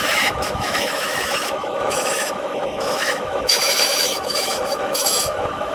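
Turning chisel cutting a spinning wooden spindle on a wood lathe: a rasping scrape as shavings peel off. It comes and goes several times as the tool eases off and bites back in, with a sharp peak about three and a half seconds in.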